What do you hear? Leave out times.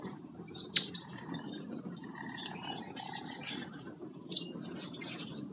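Hummingbirds at nectar feeders chirping: a busy, continuous stream of short, very high-pitched chips and twitters, over a faint low hum.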